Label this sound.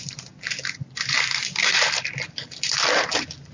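card pack wrapper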